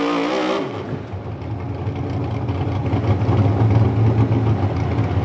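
Outlaw 4x4 pulling truck's engine running at high revs, then the throttle is released about half a second in and the revs fall away to a loud, uneven idle as the truck comes to rest at the end of its pull.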